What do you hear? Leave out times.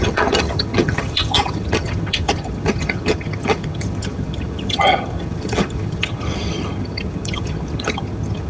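Close-miked mouth sounds of a man eating truffle cream pasta: chewing noodles.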